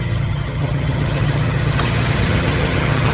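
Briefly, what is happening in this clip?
Old John Deere 410 backhoe's engine running steadily with an even low hum, being exercised after sitting unused for weeks.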